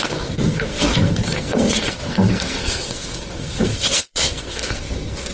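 Handling noise at a wooden lectern: low rustling and scattered small knocks and clicks as papers and a handheld microphone are gathered up. The audio cuts out for a split second about four and a half seconds in.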